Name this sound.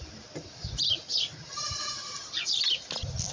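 water pouring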